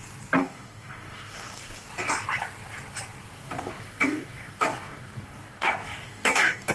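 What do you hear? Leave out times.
A utensil stirring chicken pieces in a metal pot, with a dozen or so irregular scrapes and knocks against the pot over a steady hiss of the pot cooking.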